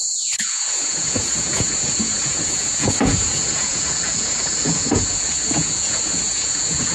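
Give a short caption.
Steady high-pitched chorus of insects.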